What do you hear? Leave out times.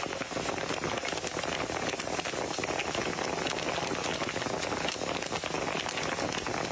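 Popcorn kernels coated in red syrup popping in a large open wok.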